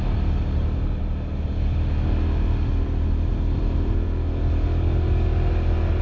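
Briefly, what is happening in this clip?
Honda PCX scooter's single-cylinder engine running steadily under way.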